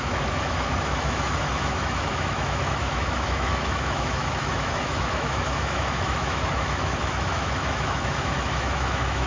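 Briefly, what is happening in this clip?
A shuttle boat's engine running, heard from on board as a steady low rumble with water noise.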